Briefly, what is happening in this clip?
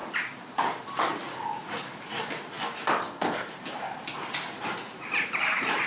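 Doberman snapping its jaws at falling snow.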